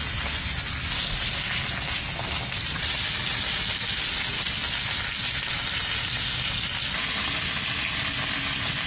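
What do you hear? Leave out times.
Pork chops and pork belly sizzling in their fat on a hot round griddle pan. A steady dense sizzle with scattered sharp pops.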